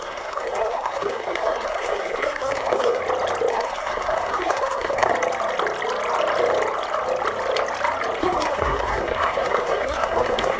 Differdange, Luxembourg - The singing pipe
The same pipe as above, but 5 meters more far and playing a little bit with water. I'm in love with this pipe !
15 February 2015, 21:25